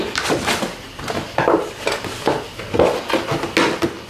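Thin clear plastic shoe-box body being bent and molded into shape by hand: irregular crackles, pops and rustles of the flexing plastic sheet, with a few sharper pops in the second half.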